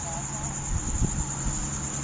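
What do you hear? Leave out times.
Steady, high-pitched buzzing of an insect chorus.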